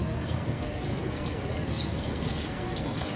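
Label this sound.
car, songbird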